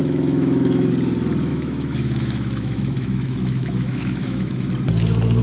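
Brushed 550 electric motor and gear drivetrain of a 1/10-scale RC crawler running under throttle: a steady, low, pitched whine that bends up and down in pitch, with an abrupt change in tone about four and a half seconds in.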